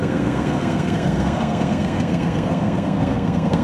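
Historic motorcycle engine idling steadily.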